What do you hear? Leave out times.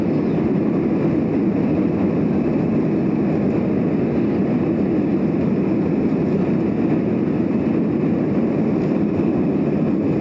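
Airliner jet engines heard from inside the cabin during the takeoff roll.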